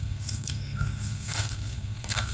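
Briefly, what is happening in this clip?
Gloved hands working potting mix and petunia foliage while planting a container: an irregular run of crisp crackles, scrapes and rustles as the soil is pressed in around the plant.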